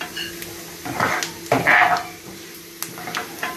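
Coconut pieces sizzling in hot ghee in a nonstick pan while a coconut-shell ladle scrapes and knocks against the pan, scooping them out as they turn golden. There are a few separate scrapes, the loudest about two seconds in.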